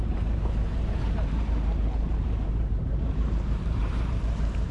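Wind buffeting the microphone over waves washing at the shoreline: a loud, steady low rumble.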